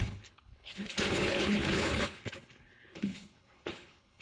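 Handling and movement noise as the camera is carried: a sharp knock at the start, then about a second of scraping rustle, with a few small clicks near the end.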